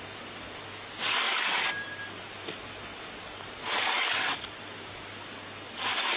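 Cat hissing in three short bursts over a steady low hum, with a loud low thump near the end.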